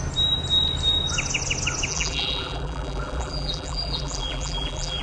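Songbirds singing and chirping, with a quick series of about six short notes about a second in, and scattered single chirps later, over a low steady background noise.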